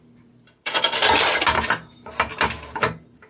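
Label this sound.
bandsaw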